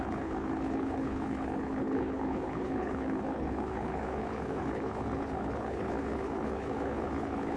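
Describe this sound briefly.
Airboat's engine and air propeller running steadily under way, a loud continuous drone.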